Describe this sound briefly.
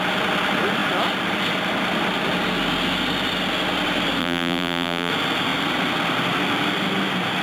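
Fire truck diesel engines running as the aerial platform truck pulls out, a dense steady engine noise throughout.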